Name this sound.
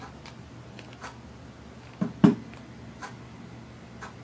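ticking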